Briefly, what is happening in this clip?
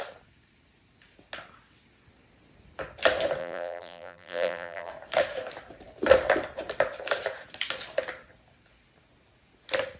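Plastic balls rolling and rattling around the tracks of a three-tier plastic cat tower as kittens bat at them, in bursts of clatter with short pauses between.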